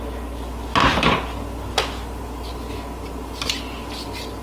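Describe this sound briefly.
Hard plastic parts of a Hoop Master hooping station and a Mighty Hoop magnetic embroidery hoop being handled and fitted together: scattered sharp clicks, knocks and taps at irregular intervals. There are a couple of rustling stretches from a sheet of embroidery stabilizer being handled.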